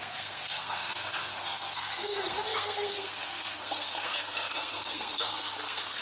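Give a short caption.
Water running steadily from a water purifier's tap into a stainless steel bowl.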